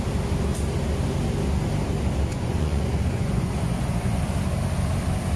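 The Mitsubishi Evo IX's Jun-built turbocharged 4G63T engine idling steadily on the dyno, a low, even running sound with no revving.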